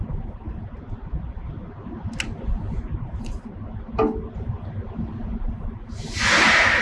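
Low steady hum of a CNC bridge saw standing under power, with a few light clicks, then a loud hiss about six seconds in that lasts about a second.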